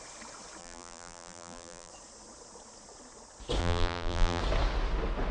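Rushing stream water, a steady hiss, for about four seconds; then the sound cuts suddenly to a loud thunderstorm, deep rumbling thunder over heavy rain.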